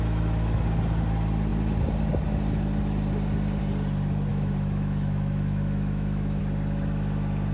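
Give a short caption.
A motor vehicle's engine running steadily at low speed as it drives.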